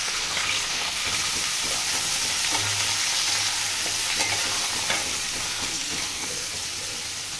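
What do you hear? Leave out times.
Chopped onions sizzling in hot oil in a nonstick wok, stirred with a wooden spatula that knocks and scrapes against the pan.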